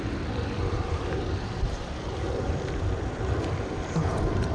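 Wind buffeting the camera microphone as an uneven low rumble, with one short click of handling about two seconds in.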